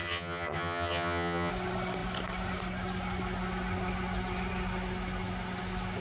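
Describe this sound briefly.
Furrion RV microwave oven: two loud knocks.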